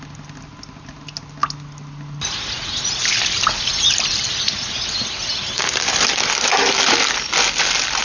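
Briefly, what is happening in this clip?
Gloved hands working on a small mower engine.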